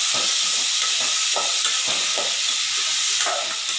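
Boiled chayote pieces and dal sizzling in a tempering of onion and spices in an aluminium pan: a steady sizzling hiss with repeated scrapes of a metal spoon stirring them against the pan.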